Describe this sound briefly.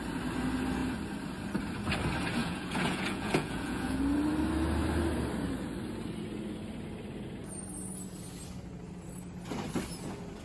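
Garbage truck's diesel engine idling.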